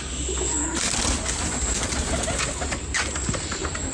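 Domestic pigeons in a wire-mesh loft cooing faintly, with a short flutter of wings about a second in.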